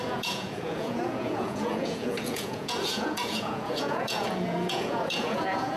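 Metal spatula clinking and scraping against a steel wok as fried noodles are scooped out onto a plate. It gives a string of sharp clinks, about nine, every half-second to second.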